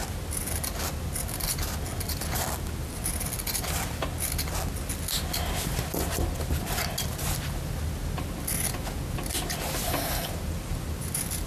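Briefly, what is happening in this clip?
Scissors cutting through sheet foam: a quiet, irregular run of snips with a few sharper clicks of the blades closing.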